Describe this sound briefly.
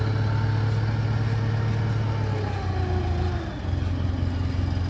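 Diesel engines of a Komatsu D31P crawler bulldozer and a self-loader tow truck running steadily.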